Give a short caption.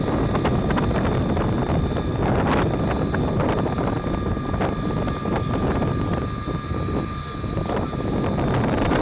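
A fire engine's pump running steadily while a hose jet sprays a burning car, giving a loud, even rush with a constant machine whine over it.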